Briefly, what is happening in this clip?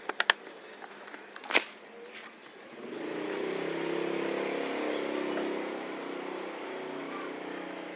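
A few sharp clicks of plastic parts and tools being handled.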